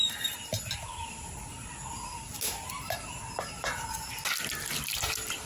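Small knife cutting a tomato held in the hand, with sharp scattered clicks of the blade and of pieces dropping into a small bowl. Near the end, a quick run of clicks and splashes as soaked split lentils are rubbed in water.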